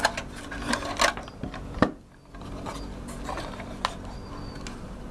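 Handling noise as a hand moves the metal case of an antenna tuner: scattered clicks and rubbing, with a sharp click about one and a half seconds in, then a faint steady hum with an odd click.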